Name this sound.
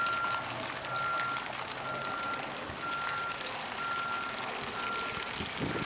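reversing alarm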